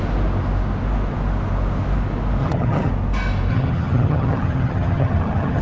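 Steady low machine hum under the general noise of a fish market hall, with a brief higher squeal or call about three and a half seconds in.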